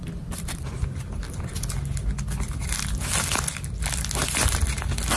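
Handmade paper squishies being squeezed by hand, the paper crinkling in irregular crackles that grow busier in the second half.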